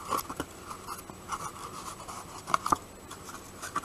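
Handling noise from a watercolor sample palette's plastic tray and paper card: light scraping and rustling with scattered small clicks and taps.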